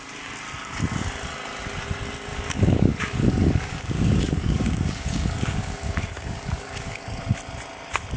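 Low rumbling gusts, loudest from about two and a half to five and a half seconds in, over a faint steady hum like a distant motor, with a few light clicks.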